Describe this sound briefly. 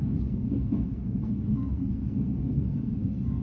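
Steady low rumble of a moving passenger train carriage running on the rails, heard from inside the carriage.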